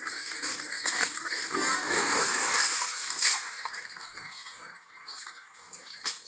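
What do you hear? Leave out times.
Muddy water sloshing and splashing as a person wades and scoops in a shallow mud channel, with scattered short wet knocks.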